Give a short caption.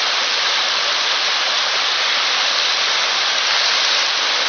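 A steady, even rushing hiss like running water.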